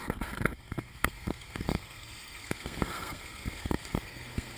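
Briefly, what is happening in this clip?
Subaru Outback's wheels driving through a shallow river, water splashing and rushing against the tyre and body.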